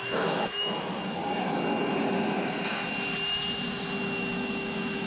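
Milwaukee wet/dry shop vacuum switched on, its motor whine rising as it spins up, then running steadily with a rush of air through the hose as it sucks up metal swarf from freshly drilled holes.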